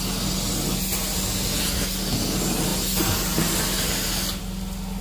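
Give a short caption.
Carpet extraction wand drawing water and air out of a carpet, a steady hissing suction. The sound breaks off and changes character at cuts between shots.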